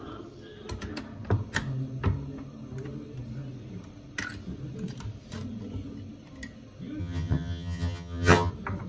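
Scattered clicks and knocks from a flat stainless-steel garlic grater and its plastic pusher cup being handled and set down on a cutting board, with one louder knock near the end.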